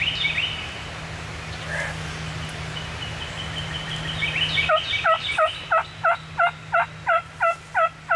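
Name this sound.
wild turkey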